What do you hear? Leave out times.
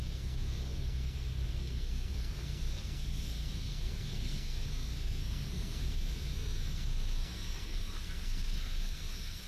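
Car engine and tyres heard from inside the cabin while driving on a rough unpaved gravel road.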